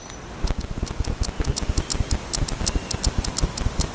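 A small carving tool cutting into a clay bowl: a quick run of light ticks and scrapes, about five a second, with soft knocks from the bowl and board being handled.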